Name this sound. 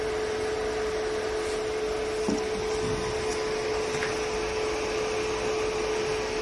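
tone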